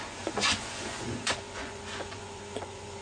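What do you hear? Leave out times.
Handling noise against an old refrigerator: a few sharp clicks.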